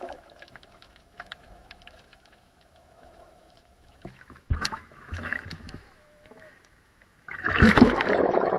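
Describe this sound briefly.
Muffled water sloshing and gurgling heard underwater through a camera housing, with several loud surges.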